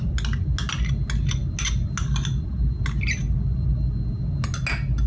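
Metal spoon scraping and knocking against a bowl as thick yogurt is scooped out, a series of short sharp scrapes and clicks in clusters, with a pause of about a second past the middle. A steady low hum runs underneath.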